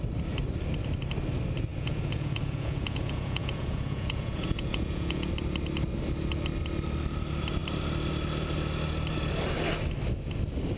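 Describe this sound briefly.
Motorbike engine running at road speed under a dense low rumble of wind and road noise. The engine note shifts in pitch a few times as the speed changes.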